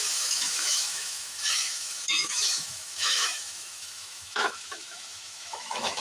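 Masala frying in oil in a steel kadai, sizzling while a metal spatula scrapes and stirs it with the potatoes and onions in several strokes. A sharp clink of the spatula comes about four seconds in, and the sizzle carries on more quietly.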